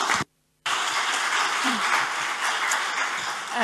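Audience applauding: a steady patter of many hands clapping. It is broken by a short gap of total silence about half a second in.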